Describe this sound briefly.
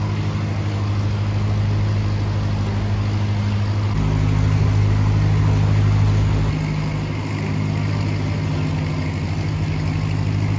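Narrowboat diesel engine running steadily under way, a loud, steady low note.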